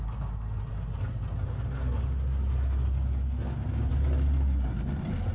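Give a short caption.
Jeep Cherokee XJ with a snowplow pushing snow up a driveway in four-wheel drive, its engine working under load.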